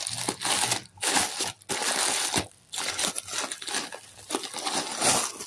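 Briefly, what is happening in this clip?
A cardboard parcel and its plastic packaging being torn open and handled: irregular tearing, rustling and crinkling of tape, bubble wrap and plastic film.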